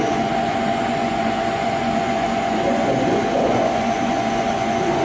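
Steady mechanical hum of background machinery, such as ventilation or electrical equipment, with faint murmur underneath.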